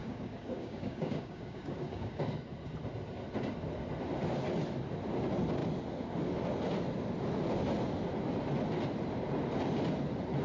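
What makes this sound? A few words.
train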